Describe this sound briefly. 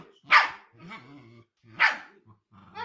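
A Siberian husky puppy and a Cairn terrier play-fighting, vocalising.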